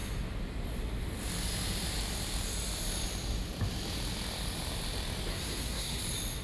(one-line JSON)
{"title": "Shuangxi, New Taipei City - train station", "date": "2012-06-29 17:12:00", "latitude": "25.04", "longitude": "121.87", "altitude": "34", "timezone": "Asia/Taipei"}